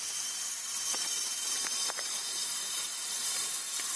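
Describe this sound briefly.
Gouge cutting into the face of a laminated wood platter spinning on a lathe.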